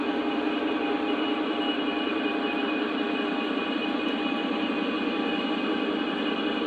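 Model train running along the layout track: a steady hum and whine of the motors and wheels rolling on the rails.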